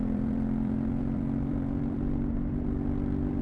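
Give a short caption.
Honda CRF1000L Africa Twin's parallel-twin engine pulling away and accelerating through the gears, its pitch climbing and dropping back with each shift.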